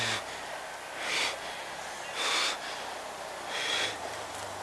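A distressed teenage boy breathing heavily after sobbing: five audible breaths, about one a second, the first with a short catch of voice.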